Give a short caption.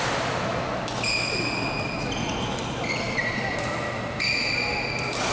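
Badminton rally on an indoor court: sports shoes squeak again and again on the court floor as the players move, with sharp racket strikes on the shuttlecock, in a large echoing hall.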